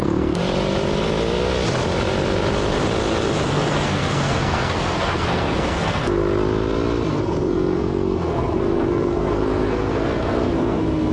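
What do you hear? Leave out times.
Motorcycle engine running, its pitch rising and falling as the throttle varies.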